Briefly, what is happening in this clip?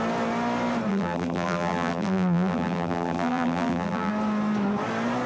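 Renault Clio Williams Group A rally car's 2.0-litre four-cylinder engine heard from inside the cabin, driven hard.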